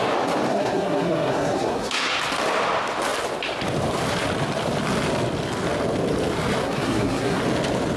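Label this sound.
skateboard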